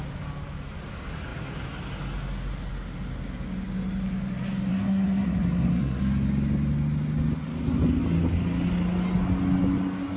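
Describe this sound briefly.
Classic cars driving slowly past. The loudest is a Triumph TR6's straight-six engine running as it passes and pulls away, its note rising slightly.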